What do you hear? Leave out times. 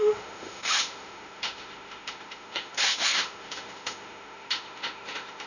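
Cordless impact driver running in and hammering tight the bolts of an engine oil pump, in a series of short bursts with quiet pauses between them.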